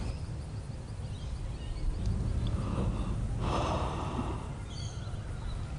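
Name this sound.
trickling water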